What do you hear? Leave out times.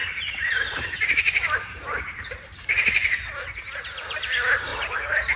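Frogs croaking in a chorus, many short calls overlapping without a break.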